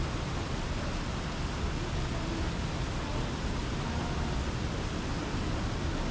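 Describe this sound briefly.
Airport ambience.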